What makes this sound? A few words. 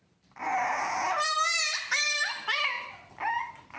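dog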